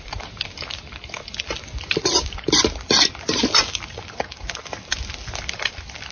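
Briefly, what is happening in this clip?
A utensil stirring and scraping food in a metal frying pan, with scattered clinks.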